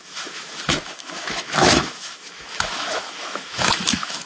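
Boots crunching and scraping through twigs and brush on a forest floor, in irregular steps, with a longer scraping crunch about two seconds in.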